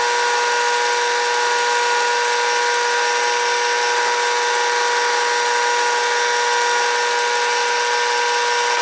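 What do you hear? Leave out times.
Metal lathe running and cutting a bronze workpiece: a loud, steady, high-pitched whine over a hiss, with two held tones.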